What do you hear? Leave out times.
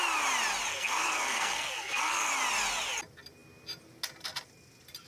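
Electric drill boring through a steel bar clamped in a vise, in two long runs.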